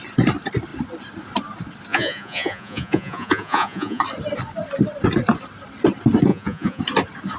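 Cardboard box being opened and handled: flaps rustling and scraping, with a run of irregular knocks and bumps as the boxed product is worked out of it onto the desk, thickest towards the end.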